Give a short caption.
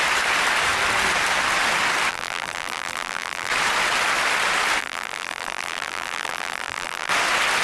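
A large concert-hall audience applauding, a dense, even clapping that holds steady throughout.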